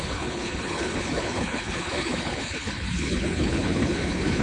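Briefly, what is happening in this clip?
Freight train of covered hopper and tank cars rolling past at close range: a steady, loud rumble and clatter of steel wheels on the rails.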